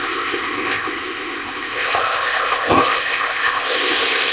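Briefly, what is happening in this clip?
Water added to golden-brown fried onions in hot oil, sizzling and bubbling in a covered steel pot, with a steady hiss that slowly dies down.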